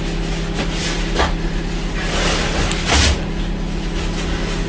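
A kitchen oven being opened to take out a tray of drumsticks: a light click about one and a half seconds in, then a single heavy clunk about three seconds in, over a steady low hum.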